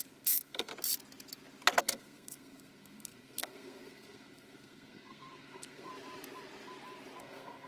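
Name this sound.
ratchet wrench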